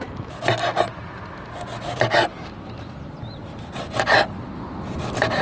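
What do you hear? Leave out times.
Large kitchen knife chopping okra on a wooden cutting board.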